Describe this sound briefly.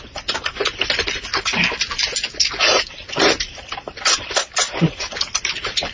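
Close-up eating sounds: noodles and broth being slurped and chewed, with many short wet smacks and clicks.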